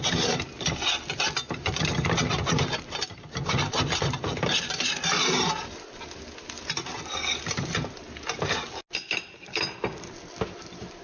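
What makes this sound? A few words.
frying egg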